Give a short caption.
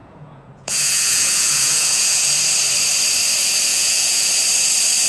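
Handheld 1000 W fiber laser welding gun hissing steadily as it welds steel plate.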